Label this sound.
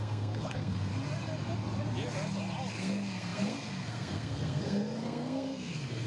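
truck engine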